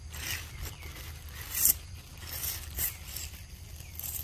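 Macaques biting and tearing into a ripe yellow fruit: about five short, crisp tearing sounds, the loudest a little under two seconds in.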